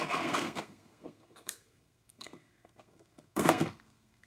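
Scissor blade slitting the packing tape on a cardboard box: a scraping slice in the first second, a few small scrapes and clicks, then a louder short tearing sound about three and a half seconds in.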